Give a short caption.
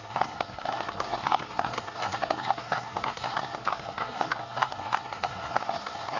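Hooves of several carriage horses clip-clopping on an asphalt road as a line of horse-drawn carriages passes, the hoofbeats of different horses overlapping in a dense, continuous patter.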